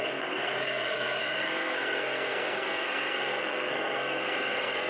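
Farm tractor's diesel engine running at a steady pitch as it pulls a weight-transfer sled in a tractor pull.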